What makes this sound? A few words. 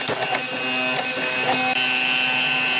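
mortiser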